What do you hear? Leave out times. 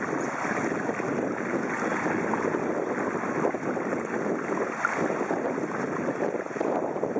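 Steady, harsh wind noise on the microphone of a camera mounted on a moving bicycle, mixed with the wash of the bicycle's tyres through floodwater.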